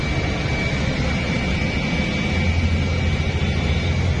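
Diesel engine of a FAW heavy truck running, its low rumble growing louder a little past halfway through.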